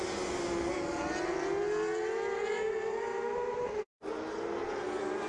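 Supersport race motorcycles at high revs on the track, a sustained engine whine that sags slightly and then climbs in pitch. It cuts out for a split second about four seconds in.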